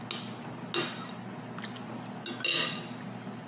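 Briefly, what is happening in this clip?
Dishes clinking as food is picked from a plate by hand: about five sharp clinks against the plate and bowl.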